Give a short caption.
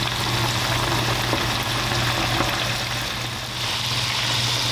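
Flour-coated chicken pieces deep-frying in hot oil in a pot: a steady sizzle of bubbling oil.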